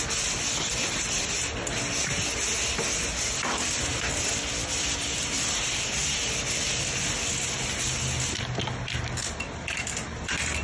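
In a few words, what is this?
sanding block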